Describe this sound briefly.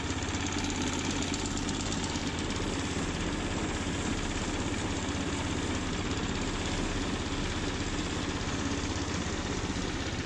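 Snow Dog tracked snow machine's small gas engine running steadily as it pulls a loaded sled over packed snow, a constant drone with the noise of the track.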